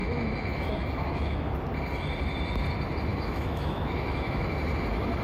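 Outdoor ambience by a railway line: a steady low background rumble with faint high chirps and one short click about two and a half seconds in, with no horn or train noise standing out.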